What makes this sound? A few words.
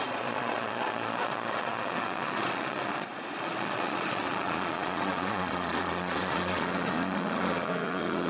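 engine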